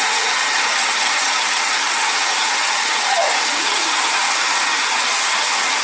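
Handheld hair dryer running steadily, blowing hot air onto crayons glued to a canvas to melt them.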